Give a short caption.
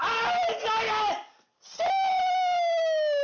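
A person's voice screaming without words: a short two-part cry.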